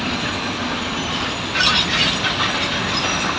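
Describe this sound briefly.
Intermodal freight train of wagons loaded with semi-trailers rolling past, a steady rumble with the wheels clacking over the rail joints and points.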